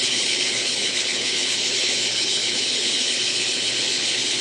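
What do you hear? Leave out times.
N-scale model train running: the steady whir of the model diesel locomotive's motor and gears with its wheels clicking along the rails, getting a little louder as it comes closer.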